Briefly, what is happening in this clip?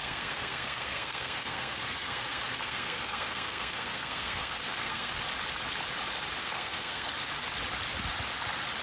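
Water from a small man-made waterfall splashing and trickling down a series of flat stone ledges between boulders, a steady splashing hiss.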